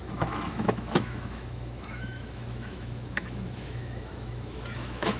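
Metal spoon stirring a ceramic mug of coffee, clinking sharply against the mug's side several times, over a steady low hum.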